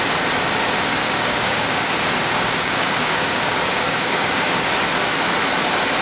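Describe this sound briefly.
KFG 320 CNC bevel gear milling machine cutting a straight bevel gear with its two interlocking disc cutter heads under a flood of cutting oil: a steady rushing hiss of oil spray and cutting.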